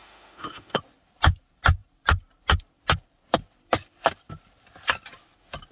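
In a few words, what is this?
kindling splitting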